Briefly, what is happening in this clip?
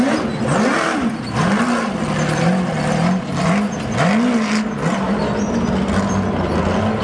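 Off-road race car engines revving hard as the cars climb a rocky desert wash; the engine note rises and falls again and again with the throttle, with sharp cracks throughout.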